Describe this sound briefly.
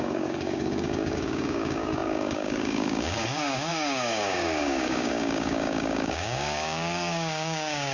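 Holzfforma G660 chainsaw, a Chinese clone of the Stihl 066 with a big two-stroke engine, running at full throttle while cutting through a log. Its pitch sags as the chain bites under load and sweeps back up as the cut eases, several times over. It is running on its out-of-the-box carburettor settings.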